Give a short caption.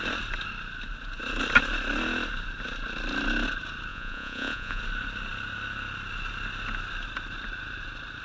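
Enduro motorcycle engine running at a steady pitch while riding a rough, stony trail, with scraping and clattering from the bike over rocks.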